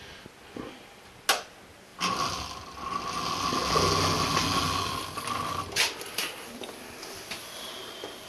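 Distributor test machine with a Hudson Jet distributor mounted, the distributor not yet oiled. It is switched on with a click, and its motor spins the distributor with a steady whine that swells and then eases over about three and a half seconds, followed by another click.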